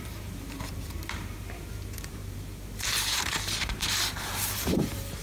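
A picture-book page being turned: a short paper rustle with a few crisp flicks, starting about three seconds in and lasting about two seconds.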